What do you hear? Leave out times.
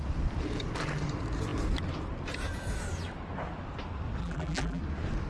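Highway traffic running close by: a steady rumble of cars.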